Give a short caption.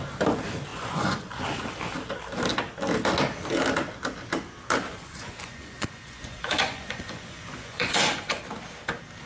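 Scattered small clicks and light scrapes of a screw being turned in by hand with a small Torx driver bit and key against the motorcycle's plastic body panel.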